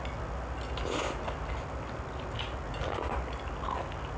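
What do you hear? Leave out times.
Crunching bites and chewing of crispy, crumb-coated Sabana fried chicken, heard close up.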